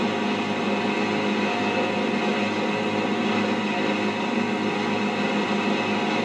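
Motorboat running steadily at speed: an even engine drone with the rush of wind and water.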